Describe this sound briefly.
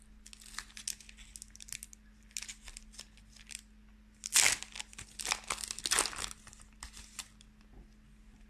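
Foil wrapper of a Pokémon card booster pack being torn open and crinkled: scattered rustles.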